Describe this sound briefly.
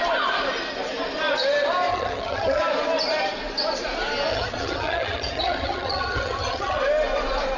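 Indoor basketball gym during a free throw: scattered voices from the crowd and benches echo in the hall.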